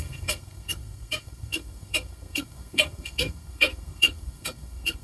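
A mechanical clock ticking faintly with a quick, even beat.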